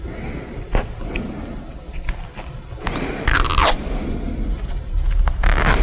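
White athletic tape being pulled off the roll and wrapped around a hand: a sharp click about a second in, then two short rasping pulls of tape, the loudest just before four seconds and another around six seconds.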